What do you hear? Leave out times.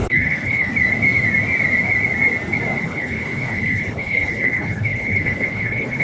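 ESJ5.0 high-speed rotogravure printing press running with a steady machine noise.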